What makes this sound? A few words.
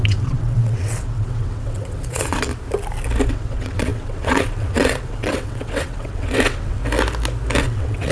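chewing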